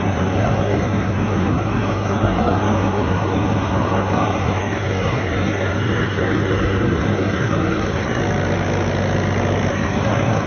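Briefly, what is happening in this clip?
Fiat 640 tractor's four-cylinder diesel engine running steadily under load, driving a wheat thresher whose machinery runs continuously alongside it.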